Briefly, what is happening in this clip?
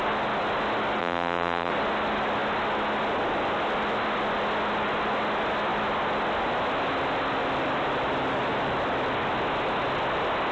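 Radio-controlled L-4 Cub model airplane in flight, heard from a camera on its wing.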